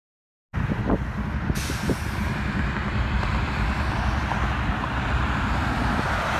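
Steady rumble of an approaching freight train's diesel locomotives, starting suddenly under a second in, with a rushing hiss joining about two seconds in.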